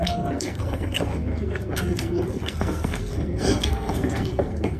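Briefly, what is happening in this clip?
People chewing food with their mouths close to the microphone: irregular wet mouth clicks, smacks and occasional crunches, over a low steady hum.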